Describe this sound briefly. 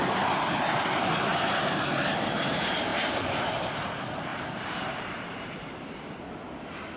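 Boeing 737-800 jet engines (CFM56-7B) at takeoff thrust.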